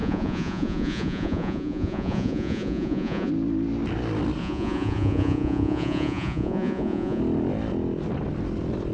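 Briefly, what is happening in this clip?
Trail dirt bike engine running under way, close to a helmet-mounted camera, its note rising and falling as the throttle is worked over rough dirt track.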